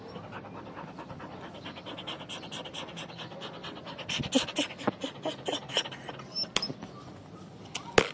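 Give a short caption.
A dog panting right at the microphone.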